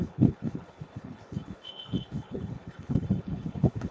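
A stylus knocking and rubbing against a drawing tablet while a word is handwritten: a rapid, irregular run of dull low knocks that the microphone picks up through the desk.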